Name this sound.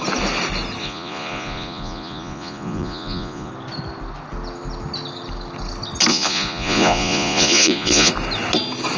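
air rifle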